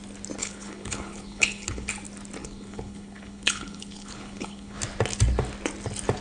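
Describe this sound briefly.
Close-miked eating sounds: biting and chewing, with a rapid run of wet mouth clicks and smacks, over a steady low hum.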